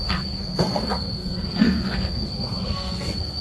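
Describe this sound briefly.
A steady high-pitched insect trill runs under a low steady hum. Scattered knocks and scrapes come from a bowl and plastic buckets as pig feed is scooped and carried.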